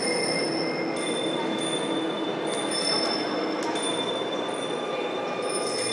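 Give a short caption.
Soundtrack of a video installation.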